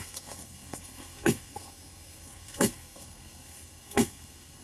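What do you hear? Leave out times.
Axe chopping into a felled tree trunk.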